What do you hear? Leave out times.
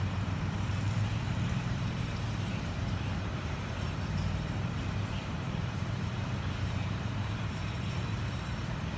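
Steady low rumble of outdoor urban background noise, like distant traffic, with no distinct events.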